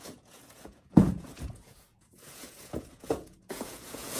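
Cardboard boxes being handled: a sharp thump about a second in, then cardboard scraping and rubbing, with a crinkling rustle of plastic near the end.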